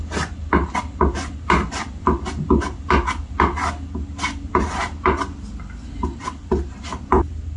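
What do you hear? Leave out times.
A small hand spreader scraping and tapping as it works heavy-duty construction adhesive onto a layout's sub-roadbed.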